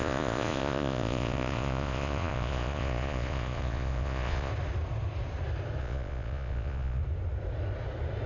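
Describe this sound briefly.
Jet airliner engines spooling up.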